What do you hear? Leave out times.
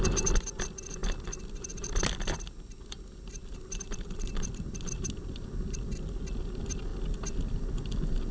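Low wind rumble on a cyclist's camera microphone mixed with the engines and tyres of city traffic, with scattered light rattles and clicks.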